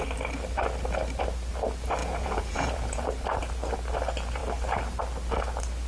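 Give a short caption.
Close-up eating sounds of a big mouthful of spicy buldak ramen noodles being taken in and chewed, with many small wet mouth clicks.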